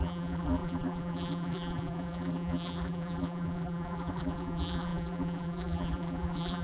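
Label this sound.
bird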